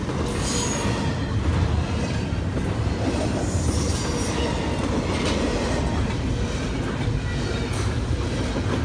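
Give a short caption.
Canadian National double-stack container train rolling past close by: a steady low rumble of well-car wheels on the rails.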